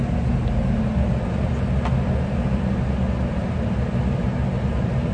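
Steady low background hum or rumble with no speech, and one faint click about two seconds in.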